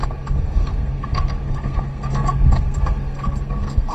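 Ratchet wrench clicking in quick, uneven runs as it turns down the bolt of a valve spring compressor, compressing a valve spring.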